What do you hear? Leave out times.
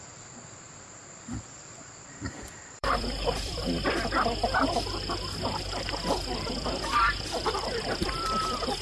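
Chickens clucking: many short, irregular calls over a steady high-pitched tone.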